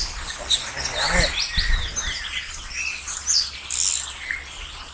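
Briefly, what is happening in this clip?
Small birds chirping and singing, faint, many short high calls overlapping.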